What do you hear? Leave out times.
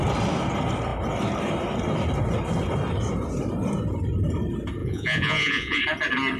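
Manila LRT Line 1 light-rail train running along its elevated track, heard from inside the carriage.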